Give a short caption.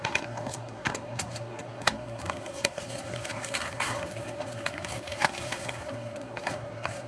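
A plastic DVD case being unwrapped: its shrink-wrap is slit, crinkled and pulled off, with scattered sharp clicks and taps of the hard plastic case.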